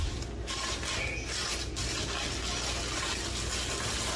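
Plastic bag rustling and crinkling in irregular bursts as hands handle the meat inside it, with a soft low knock shortly after the start.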